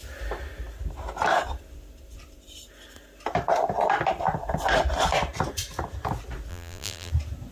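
Small wooden date-calendar blocks handled and turned over, a run of light clicks and knocks starting about three seconds in.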